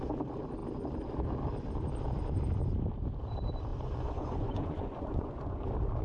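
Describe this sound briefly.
Steady wind rush over the microphone while riding a fat bike, over a low, even drone from the bike's rolling tyres.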